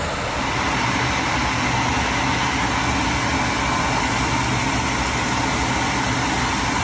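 Mixed vegetables steaming and sizzling in a covered pan on an electric coil stove: a steady hiss with a low rumble under it.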